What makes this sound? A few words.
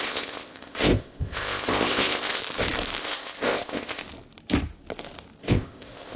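slime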